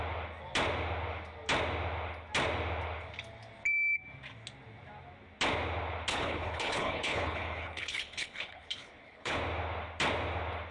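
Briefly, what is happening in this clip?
Pistol shots echoing on an indoor range in two strings.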